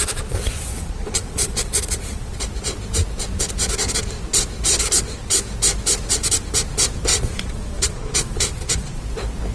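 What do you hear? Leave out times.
Pencil drawing on paper.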